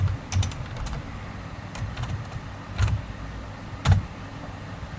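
Typing on a computer keyboard: irregular key clicks, a quick cluster in the first second, then scattered single keystrokes, the loudest about four seconds in, with fewer toward the end.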